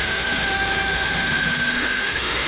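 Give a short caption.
Evolution 165 mm multi-material circular saw with a TCT blade.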